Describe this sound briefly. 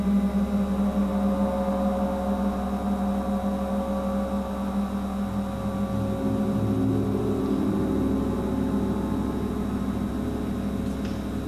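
Large Paiste gongs played softly with a mallet.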